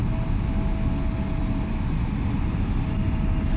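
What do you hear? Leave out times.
Airliner cabin noise while taxiing after landing: a steady low rumble from the jet engines and airframe.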